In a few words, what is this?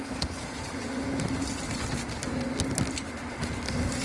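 machine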